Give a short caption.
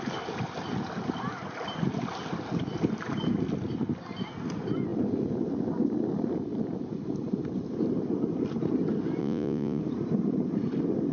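Outboard motor of a rigid inflatable boat running as the boat comes closer, mixed with wind buffeting the microphone.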